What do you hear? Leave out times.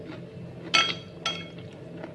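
Metal fork and spoon clinking against a ceramic bowl of stir-fried snails and green chili: several short ringing clinks.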